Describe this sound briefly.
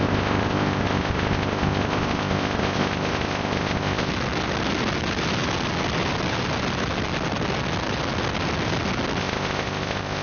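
Steady, loud wind noise buffeting the microphone in flight, with the drone of aircraft engine noise mixed in.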